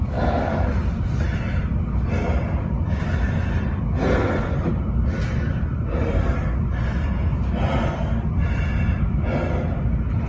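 A man breathing hard, in and out a little more than once a second, catching his breath after a set of burpees with curl and press.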